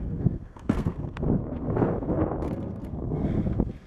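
Low rumbling noise on the microphone with several sharp knocks, as the person filming climbs the entry steps and steps into a travel trailer.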